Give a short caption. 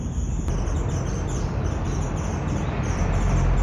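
Birds chirping and calling repeatedly over a steady hum of outdoor background noise.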